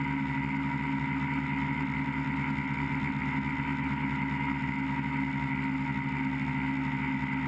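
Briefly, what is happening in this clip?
Multirotor tricopter's motors and propellers buzzing steadily in flight, heard from the camera mounted on the craft: a constant whine that holds its pitch.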